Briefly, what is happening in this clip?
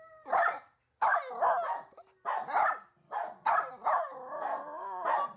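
Miniature Australian Shepherd puppy barking again and again in quick runs.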